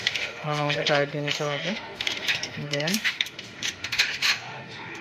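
Small metal tools clicking and clinking against the throttle linkage and carburetor of a mini garden tiller's petrol engine as it is adjusted by hand. A man's voice is heard briefly about a second in and again near three seconds.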